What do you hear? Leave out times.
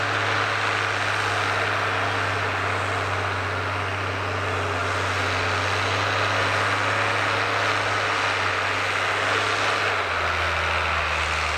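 A 135 hp Ford 9700 tractor's six-cylinder diesel engine running steadily under load while pulling a five-bottom moldboard plow through the soil.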